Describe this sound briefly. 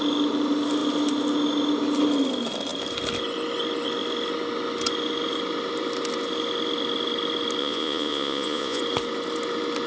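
Radio-controlled scale-model CAT 374D excavator running.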